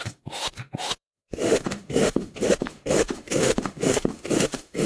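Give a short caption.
A metal blade slicing through soft red foam with a quick run of short crunches.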